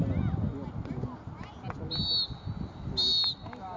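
Referee's whistle, two short blasts about a second apart, signalling the end of the match.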